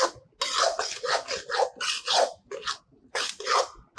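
Steel ladle scraping and stirring a thick halwa mixture around an aluminium kadhai in quick rasping strokes, about three a second. The mixture is being roasted (bhuna) until it stops sticking to the pan.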